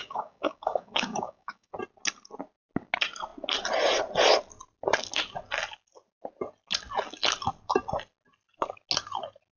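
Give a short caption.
Close-miked chewing and crunching of a meal of fried silkworm pupae with rice and leafy greens. It comes as many short, irregular crunches and mouth clicks.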